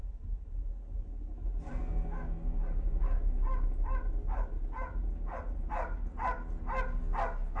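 Movie soundtrack playing through a home-theater system with a Rythmik FVX15 15-inch ported subwoofer: a constant deep bass rumble. From about one and a half seconds in, a dog barks in quick repeated barks, about three a second, growing louder.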